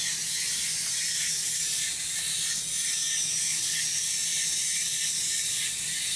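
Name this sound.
hiss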